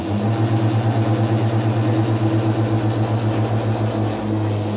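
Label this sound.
electric football board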